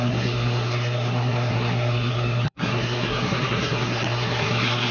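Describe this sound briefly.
A machine running steadily, with a constant low hum under an even rushing noise.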